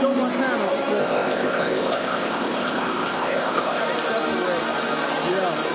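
Arena ambience: general chatter of many voices in a large hall, with basketballs bouncing on the hardwood court during pregame warmups.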